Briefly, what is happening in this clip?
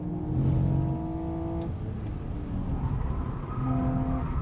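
BMW Z4 3.0i's M54 straight-six engine heard from inside the cabin under hard acceleration on track. Its pitch climbs slowly through about four long pulls, each cut off by a sudden drop as the driver shifts gear or lifts for a corner.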